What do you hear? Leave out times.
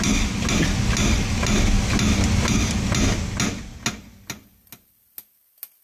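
Repeated sharp metal-on-metal strikes of a hand-held steel block driven down onto a fan motor's shaft to knock it out of its ball bearing, which is supported on drilled steel plates.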